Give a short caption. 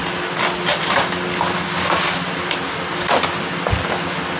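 Scissors snipping through thin cardboard in short, irregular cuts.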